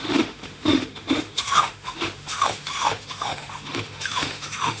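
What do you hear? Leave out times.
A person biting into and chewing hard ice cubes, a dense run of quick, crisp crunches and cracks.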